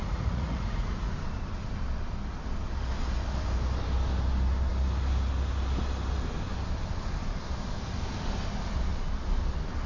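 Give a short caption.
Inside the cab of a Renault refuse truck on the move: the engine running with a steady low hum, over the hiss of tyres on a wet road.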